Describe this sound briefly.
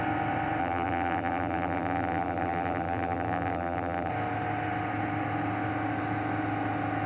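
Truck-mounted SANY concrete pump's diesel engine running steadily while its hydraulic boom unfolds.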